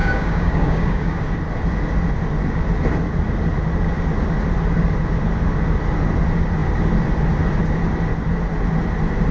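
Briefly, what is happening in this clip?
Local train running along the line, heard from inside the car: a steady rumble of wheels on rail with a faint high whine.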